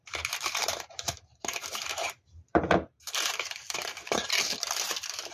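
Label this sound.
tissue paper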